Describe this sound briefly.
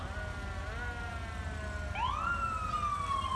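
Several emergency-vehicle sirens wailing at once at different pitches, each rising quickly and falling slowly in overlapping cycles.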